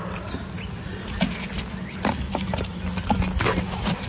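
Footsteps with scattered light knocks and clicks, over a steady low hum.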